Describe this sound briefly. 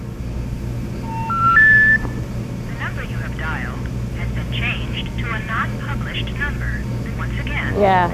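A telephone keypad dialing a number: seven short beeps.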